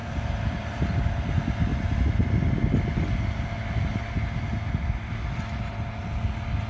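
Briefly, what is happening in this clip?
New Holland T7070 tractor's six-cylinder diesel engine running under load as it drags a land leveller.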